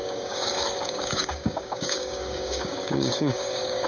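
Scattered light knocks and scrapes as the phone brushes a wooden post and chicken wire, with a short voiced call or grunt about three seconds in.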